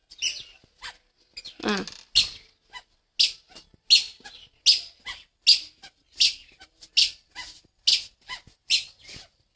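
A toddler's squeaky shoes chirping with each step, a short high squeak about every two-thirds of a second at walking pace.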